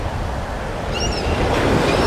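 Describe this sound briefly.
Surf washing up the beach, with a few short, high-pitched gull calls over it.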